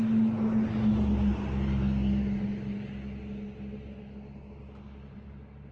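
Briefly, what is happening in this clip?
A motor vehicle passing by.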